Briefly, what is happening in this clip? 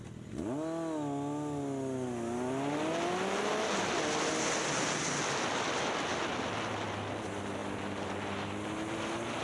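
Motorcycle engine idling.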